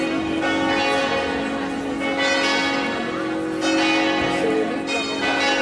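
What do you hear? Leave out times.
Church bells pealing.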